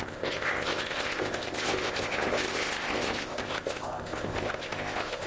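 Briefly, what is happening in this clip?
Paper takeaway bag and its wrapping rustling and crinkling close up, with many small crackles, as hands open the bag and rummage inside it.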